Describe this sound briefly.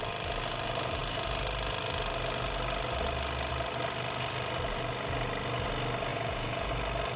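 WEN scroll saw running, its reciprocating blade cutting steadily through a wooden CO2 car blank.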